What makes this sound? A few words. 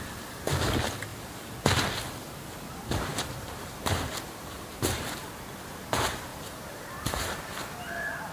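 footsteps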